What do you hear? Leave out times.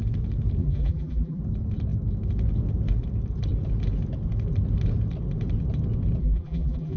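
Steady rumble of a vehicle's engine and road noise while driving up a mountain road.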